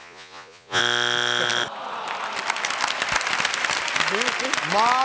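Family Feud strike buzzer: a harsh, low, steady buzz lasting about a second, the sign of a wrong answer that is not on the board. The studio audience then applauds.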